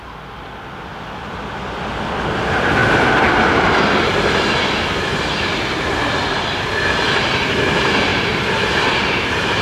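An electric locomotive hauling a long passenger train passes close by. The sound builds to its loudest about three and a half seconds in as the locomotive goes past, then holds as the steady running noise of the coaches rolling over the rails.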